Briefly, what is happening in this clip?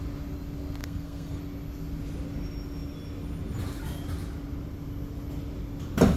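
Passenger doors of a C751B metro train opening at a station stop: a steady hum in the carriage.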